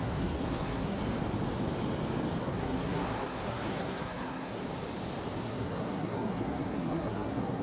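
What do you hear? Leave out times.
Steady rush of water pouring over Niagara Falls, with wind buffeting the microphone.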